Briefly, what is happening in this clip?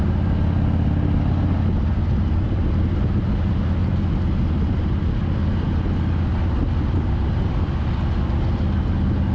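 V-twin motorcycle engine running under way with wind rushing over the microphone.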